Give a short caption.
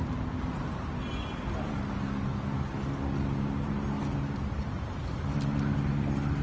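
Road traffic noise with a nearby vehicle engine running.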